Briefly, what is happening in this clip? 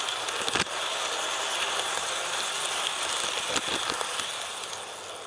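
KATO N-gauge model train rolling along its track, heard from a camera riding on a wagon: a steady rushing hum of wheels and motor with occasional sharp clicks as the wheels cross rail joints and points.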